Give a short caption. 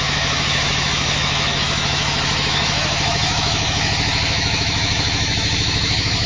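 A band sawmill's drive engine running steadily with the blade spinning free between cuts, a fast even pulse with no change in load.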